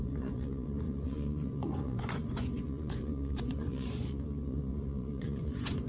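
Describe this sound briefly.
Tarot cards being slid out of a face-down spread on a wooden table and picked up: faint, scattered card rustles and soft clicks in a few short bursts over quiet room tone.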